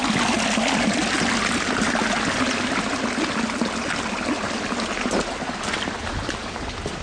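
Shallow stream running over stones, a steady rush of water that slowly fades, with a few footsteps splashing through shallow water in the second half.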